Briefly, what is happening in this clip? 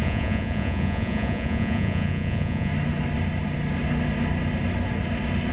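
Steady, loud engine drone, low and even.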